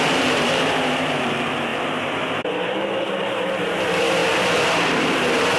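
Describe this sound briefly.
A pack of winged 358 sprint cars racing on a dirt oval, their 358-cubic-inch V8 engines running at full throttle in overlapping, shifting pitches. The sound swells and eases several times as the cars pass.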